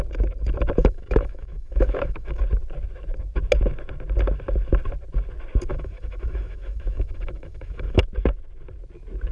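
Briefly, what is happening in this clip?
Muffled rumble of moving water picked up by a submerged camera.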